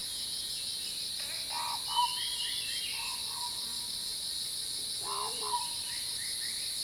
Hualong Ln., Yuchi Township南投縣 - Bird calls and Cicadas cry
Bird calls and Cicadas cry, Frog sounds
Zoom H2n MS+XY
Nantou County, Yuchi Township, 華龍巷43號